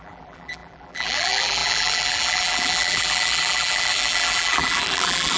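Cordless drill spinning up about half a second in, its whine rising in pitch and then running steadily as it bores a small pilot hole through a plastic ashtray insert.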